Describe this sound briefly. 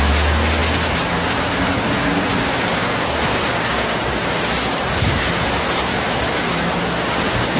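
Heavy rain falling steadily in a wind-driven storm.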